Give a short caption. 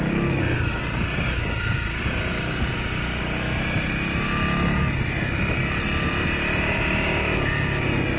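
Honda CRF250L's single-cylinder four-stroke engine running under way, its pitch rising and falling again and again as the throttle is opened and closed.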